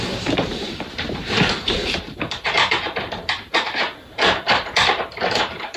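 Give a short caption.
Handling noise: irregular rustles, clicks and knocks of objects being picked up and moved about.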